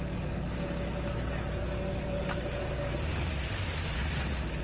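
Stand-up jet ski engine, a 2021 Yamaha SuperJet, running steadily at low speed close to the microphone, with a steady hum. A second stand-up ski runs close alongside.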